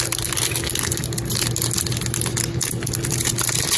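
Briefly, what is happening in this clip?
Foil wrapper of a Pokémon Shining Fates booster pack crinkling as it is handled and torn open.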